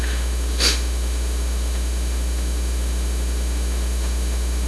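Steady low electrical hum with a light hiss, with one brief soft click about a second in.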